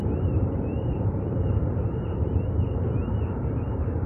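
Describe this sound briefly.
Steady low rumble of jet airliner engines at the airport, with birds chirping over it many times.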